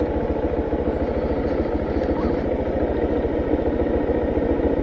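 Honda Monkey 125's single-cylinder four-stroke engine idling with a fast, even putter while stopped, with a small click shortly after the start.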